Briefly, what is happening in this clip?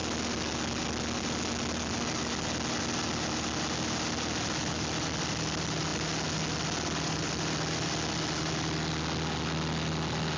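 A light high-wing aircraft's engine and propeller running steadily in flight, heard from inside the cockpit over a loud, even rush of wind.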